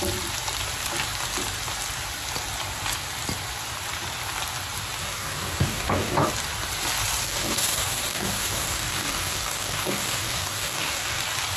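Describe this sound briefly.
Diced beef and onions sizzling in oil and butter in a frying pan, with a steady hiss.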